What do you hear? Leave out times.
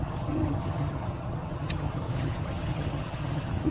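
Owl hooting.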